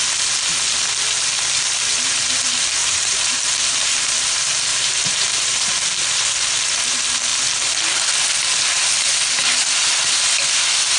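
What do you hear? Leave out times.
Beef and asparagus sizzling in a hot wok.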